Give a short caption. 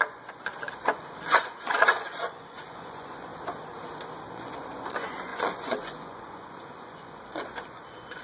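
Irregular metallic clicks, clunks and scrapes as an alternator and its shield are wrestled and turned into place in a tight engine bay.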